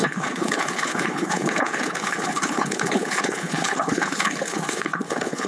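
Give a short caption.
Steady underwater crackling and clicking from small rocks rolled across the sea floor by the current and tide. It is a dense, unbroken patter of tiny clicks with no low rumble under it.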